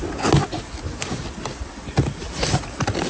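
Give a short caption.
Cardboard box being handled and opened by hand: tape pulled and flaps worked.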